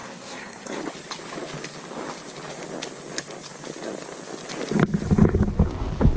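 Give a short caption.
A saddle mule walking, its hooves knocking in a steady walking rhythm on leaf-littered woodland ground.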